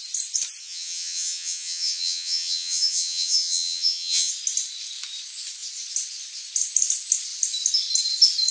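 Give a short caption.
Outdoor ambience of rapid, high-pitched chirping in short runs over a faint steady hiss, with nothing low in pitch.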